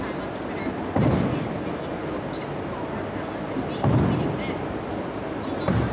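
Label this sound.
medicine ball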